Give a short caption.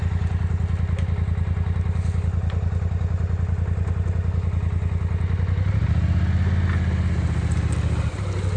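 ATV engine running close by.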